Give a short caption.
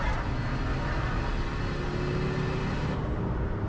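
A Seat Ibiza FR's 2.0 TDI four-cylinder common-rail diesel, heard from inside the cabin while driven hard on track. The engine note steps up and down in pitch several times with throttle and gear changes.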